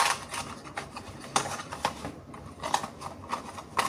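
Paperboard carton being closed and handled: a few light taps and scrapes as the box lid is folded and tucked shut, the loudest just after the start.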